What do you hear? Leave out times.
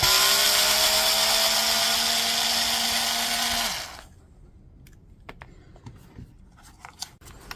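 Cordless electric screwdriver backing out the case screws of a Hilti B22 lithium-ion battery pack.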